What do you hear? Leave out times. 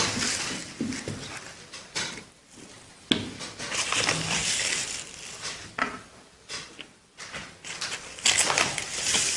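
A paper sugar bag rustling and crinkling while a teaspoon scoops granulated sugar into a glass beaker, with a few sharp knocks and clinks of glass on the tabletop.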